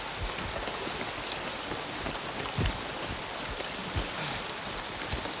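Steady rushing of a shallow stream flowing over a stony ford.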